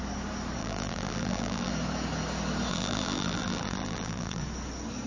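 A motor vehicle passing on a nearby road, its engine hum and road noise swelling to a peak about halfway and then fading, over a steady high drone of insects.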